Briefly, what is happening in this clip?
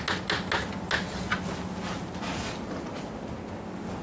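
Chalk tapping and clicking against a chalkboard as equations are written: sharp clicks in quick runs.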